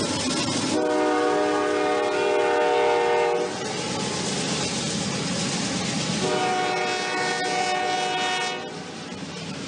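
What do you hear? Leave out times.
Norfolk Southern diesel freight train, led by a GE C40-9W locomotive, approaching and passing.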